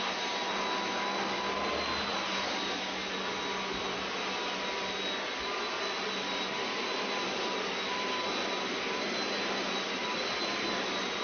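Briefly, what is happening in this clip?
Hot-air blow-dry brush running steadily: a rushing blower with a high motor whine that wavers slightly in pitch.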